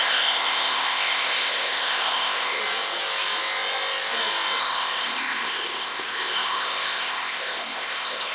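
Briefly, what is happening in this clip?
Electric sheep-shearing handpiece running steadily with a constant motor whine as it cuts through a sheep's fleece.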